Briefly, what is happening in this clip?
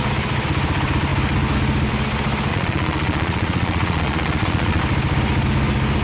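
Large band sawmill running steadily while its blade rips through a big albasia (sengon) log. The sound is a constant low machine drone with a hiss of cutting above it.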